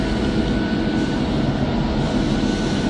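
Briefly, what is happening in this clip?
Bench-top spot laser welding machine running, a steady mechanical hum from its internal water cooler.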